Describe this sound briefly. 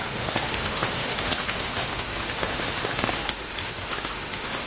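Water sounds from a salmon river.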